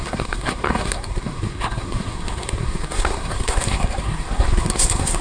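Small handling noises as bamboo satay skewers and food are handled: light clicks, taps and scrapes, a little busier about four and a half seconds in, over a steady low hum.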